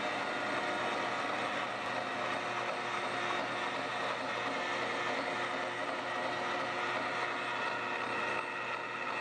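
KBC GRIP-1236 engine lathe running under power, its headstock and gear train making a steady mechanical whine made of several constant tones. A higher whine grows stronger about seven seconds in.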